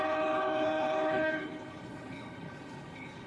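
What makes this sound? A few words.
train horn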